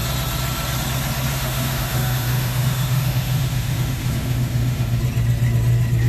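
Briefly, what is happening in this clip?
Fox-body Mustang's V8 idling steadily on Terminator X fuel injection with its stepper idle air valve, heard through long-tube headers, true dual exhaust and Flowmaster mufflers.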